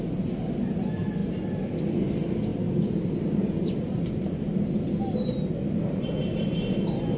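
Steady low background rumble, with small birds chirping briefly several times over it.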